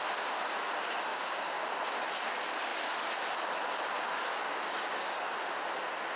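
Steady hiss of a rainy city street, rain and wet-road traffic blended into one continuous noise with no distinct events.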